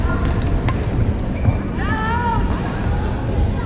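Busy badminton hall: sharp clicks of rackets hitting shuttlecocks on the surrounding courts and court-shoe squeaks on the wooden floor, over echoing players' chatter. A pitched squeak that rises and falls comes about two seconds in.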